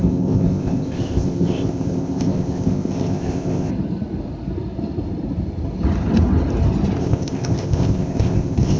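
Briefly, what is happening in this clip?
Jet airliner landing, heard inside the cabin.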